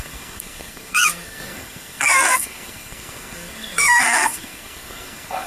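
Young puppies, about four and a half weeks old, give three short high whining cries. The pitch wavers and falls, and the last cry is the loudest.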